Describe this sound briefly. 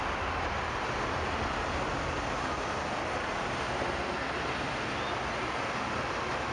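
Steady hiss of artificial rain falling in a staged indoor rain shower.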